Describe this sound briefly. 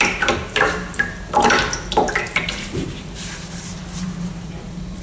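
Liquid splashing and dripping in a plastic tub as a rusty steel trowel is lifted out of its rust-remover soak and turned over.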